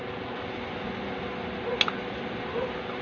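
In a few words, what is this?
circuit board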